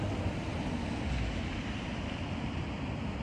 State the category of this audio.
Soundscapes > Urban